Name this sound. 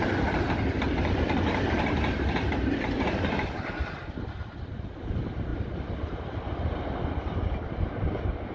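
freight train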